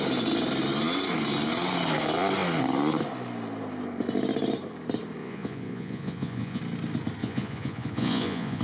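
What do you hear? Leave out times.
Suzuki LT500R's 500cc single-cylinder two-stroke engine with an FMF Fatty expansion-chamber pipe, revving hard and falling back again and again as the quad is ridden through the gears.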